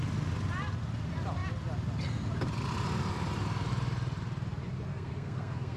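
Small motor-scooter engines running close by in slow, crowded street traffic, with a louder swell of engine noise about halfway through. Voices can be heard briefly.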